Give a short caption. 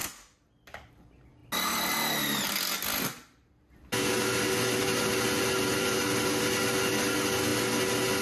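Cordless DeWalt drill boring through a metal mounting bracket: two short runs with the motor speeding up and slowing down.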